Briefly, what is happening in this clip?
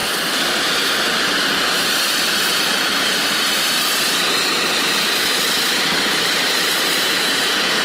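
NLB Spin Jet ultra-high-pressure water-jetting tool blasting the surface at 40,000 psi through its rotating nozzles: a loud, steady rushing hiss.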